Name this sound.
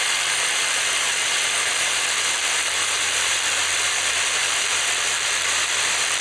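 jigsaw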